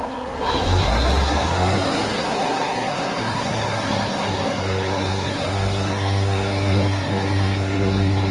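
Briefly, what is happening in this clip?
Northern Class 150 Sprinter diesel multiple unit 150275 pulling away from a station platform.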